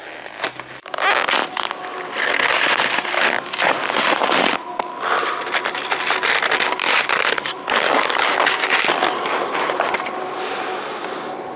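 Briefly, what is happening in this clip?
Atomic cross-country skis, boots and poles crunching and scraping on cold groomed snow: an irregular run of crisp crunches and scrapes.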